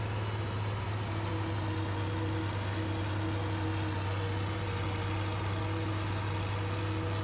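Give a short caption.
International 1256 tractor's turbocharged six-cylinder diesel running steadily under load, together with the New Holland 790 forage harvester chopping standing corn and blowing it into the wagon.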